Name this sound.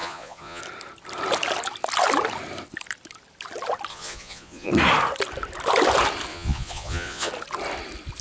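cast net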